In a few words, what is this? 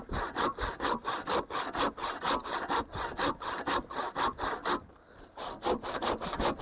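hand saw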